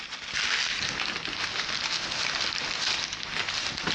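Packing material being handled and pushed into a cardboard box: a continuous run of light crackling and rustling.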